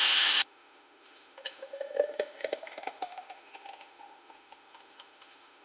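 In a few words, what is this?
blender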